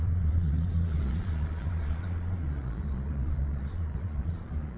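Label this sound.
cricket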